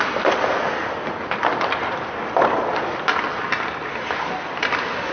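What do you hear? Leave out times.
Ice hockey play: skate blades scraping across the ice, with sharp clacks of sticks and puck scattered through.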